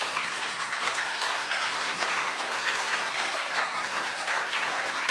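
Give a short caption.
Audience applauding.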